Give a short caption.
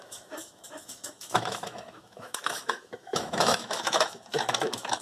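A dog begging for food.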